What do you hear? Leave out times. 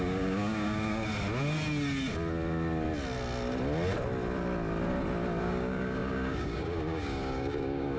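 Suzuki PE250 two-stroke single-cylinder dirt bike engine under way on a dirt track.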